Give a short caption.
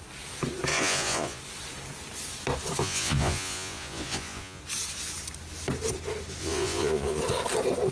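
Handling noise from a selfie stick and its cloth pouch and papers: scattered sharp clicks and knocks.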